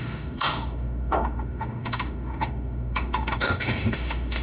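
Torque wrench on the 10 mm transmission pan bolts clicking irregularly, with one sharp click about half a second in that is the loudest, as each bolt is checked to 70 inch-pounds.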